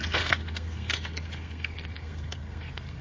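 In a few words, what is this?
paper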